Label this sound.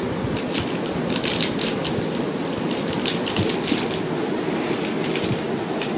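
puppy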